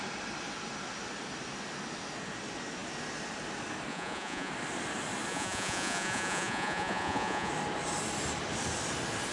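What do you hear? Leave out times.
Electric commuter train at a station platform.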